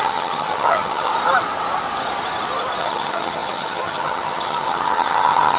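Canada geese honking in flight: a few short honks about a second and one and a half seconds in, over a steady background hiss.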